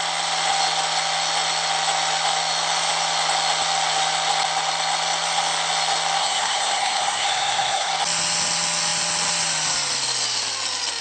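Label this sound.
angle grinder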